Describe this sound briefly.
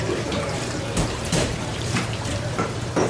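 A heavy kitchen knife cutting Spanish mackerel into steaks on a plastic cutting board: about half a dozen sharp knocks at uneven intervals as the blade goes through the fish and strikes the board.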